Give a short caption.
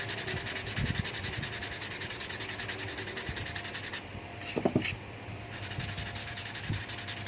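Wooden handle of a Sardius table tennis blade being rubbed and sanded by hand.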